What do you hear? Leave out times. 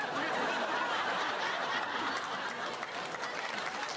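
Studio audience laughing.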